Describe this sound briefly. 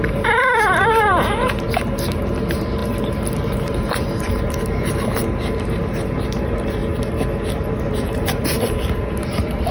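Newborn American Bully puppies whimpering.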